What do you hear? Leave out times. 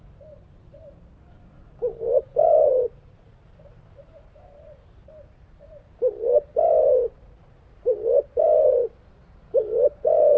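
Spotted dove (tekukur) cooing over and over.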